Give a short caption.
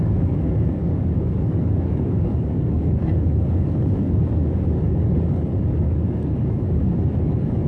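Jet airliner's engines and rushing air heard from inside the cabin during the climb after takeoff: a loud, steady low rumble.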